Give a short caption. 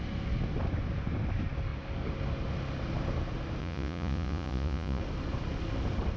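Big Boy SuperLight 200cc motorcycle's single-cylinder engine running at a steady road speed, its note shifting a few times as the throttle changes, with wind noise on the microphone.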